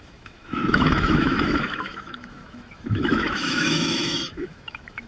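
Two bursts of muffled underwater gurgling and hissing, each about a second long, over a low steady underwater hum: bubbles and water noise picked up through the camera's housing.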